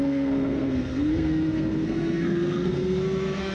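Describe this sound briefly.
Yamaha TZ250 two-stroke V-twin race engine at racing revs.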